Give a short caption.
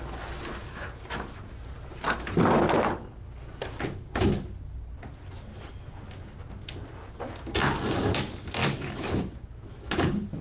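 Large cardboard shipping box being cut open and handled: irregular knocks, thumps and scraping of cardboard.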